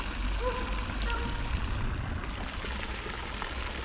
St. Gallen (CH), fountain
park near museum/theatre. recorded june 8, 2008. - project: "hasenbrot - a private sound diary"
Saint Gallen, Switzerland